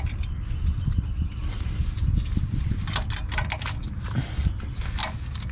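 Metal clicks and clinks of new front brake pads and their steel clips being handled and seated in a 2001 Chevy Tahoe's caliper bracket, with a cluster of sharp clinks about halfway through and another near the end, over a low steady rumble.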